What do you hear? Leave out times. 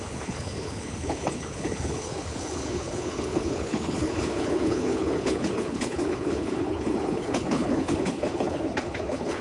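Passenger train heard from aboard, running on jointed track: a steady rumble with the clatter of wheels over rail joints.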